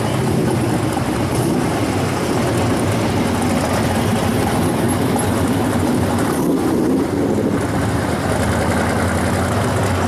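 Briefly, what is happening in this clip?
Engines of classic American muscle cars and hot rods running at low speed as they drive past one after another, a steady unbroken engine sound.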